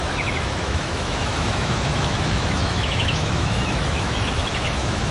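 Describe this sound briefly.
Open-country outdoor ambience: a steady low rumble and hiss.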